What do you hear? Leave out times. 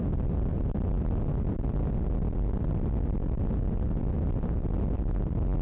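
Airbus A320's jet engines at takeoff thrust, heard from inside the cabin during the takeoff roll.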